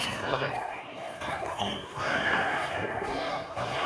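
Players and spectators talking over one another in an echoing gymnasium, with a short, sharp high chirp just after the start.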